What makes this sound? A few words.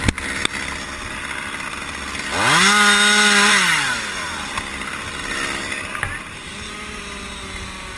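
chainsaw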